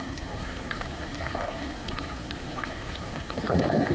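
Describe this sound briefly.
Muffled sound of water heard through a submerged camera.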